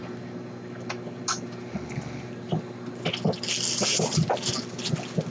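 Light clicks and taps of small plastic phone parts being handled, with a brief crinkle of a plastic bag about three and a half seconds in.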